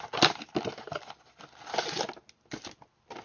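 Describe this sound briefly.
Plastic shrink-wrap crinkling and tearing as it is pulled off a trading-card blaster box and a card pack is lifted out, in several short noisy bursts.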